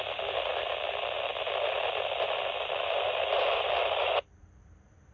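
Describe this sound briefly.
Baofeng handheld radio's speaker hissing with static as it receives a weak simplex GMRS transmission, the signal there but too weak to copy.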